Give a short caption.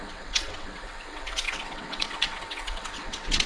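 Typing on a computer keyboard: a run of uneven key clicks with short pauses as a sentence is typed out.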